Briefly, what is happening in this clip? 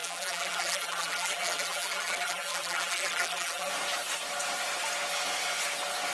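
Doosan vertical machining centers milling metal workpieces: a steady high-pitched squeal from the spindles and cutters over a rough, hissing cutting noise.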